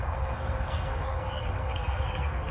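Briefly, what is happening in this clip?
Outdoor pond-side ambience: a steady low rumble with a faint constant hum.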